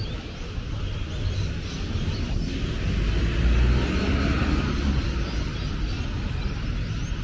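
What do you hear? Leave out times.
Street traffic on a city road: cars driving past with a steady low rumble.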